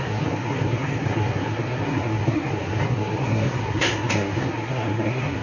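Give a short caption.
Steady hum of a fan or blower running.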